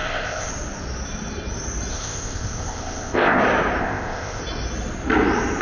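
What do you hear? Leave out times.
Small birds chirping over steady outdoor background noise.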